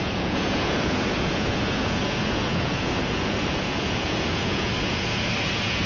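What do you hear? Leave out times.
Motorcycle riding at speed, with heavy wind noise buffeting the microphone over the engine.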